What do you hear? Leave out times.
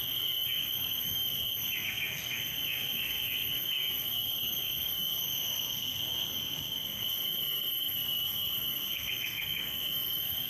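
Insects trilling outdoors in one steady, high, unbroken tone.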